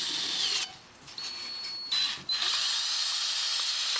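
Electric drill running at high speed, its bit boring through thin copper sheet into a wooden block beneath, with a high whine. The drill stops about a second in, restarts quietly, and runs steadily again from about halfway.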